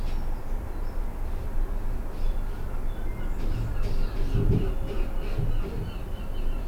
Cressingham Rd, Reading, UK - The Retreat Cabin
A ten minute meditation in the retreat cabin at the bottom of the garden of Reading Buddhist Priory (Spaced pair of Sennheiser 8020s + SD MixPre6)
30 January 2018, 12:50